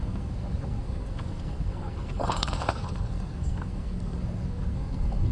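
Small fishing boat on a lake: a steady low rumble with water lapping against the hull. A brief splashy burst comes about two seconds in.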